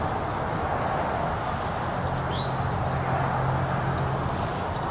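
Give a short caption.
Woodland at dusk: small birds give many short, high chips throughout, with a few rising calls, over a steady hiss.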